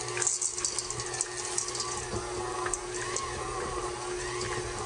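KitchenAid Classic Plus stand mixer running at stir speed with its flat beater, a steady motor hum. Chocolate chips poured into the stainless steel bowl clatter against the beater and bowl over the first couple of seconds.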